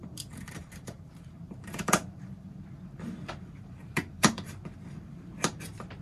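Kitchen scissors snipping the spiny fins off a lionfish on a wooden cutting board: a handful of sharp, irregular snips and clicks, the loudest about two and four and a half seconds in.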